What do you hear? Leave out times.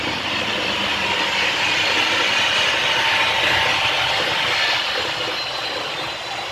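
H0-scale model train, a long rake of Touristik coaches, rolling across a model truss arch bridge.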